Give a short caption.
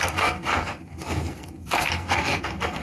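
Expanded clay pebbles (keramzit) rattling and crunching in bursts as a hand stirs and spreads them in a plastic bonsai pot.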